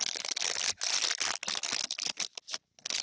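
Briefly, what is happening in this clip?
Trading cards shuffling and a foil card-pack wrapper crinkling as cards are pulled from it, close to the microphone.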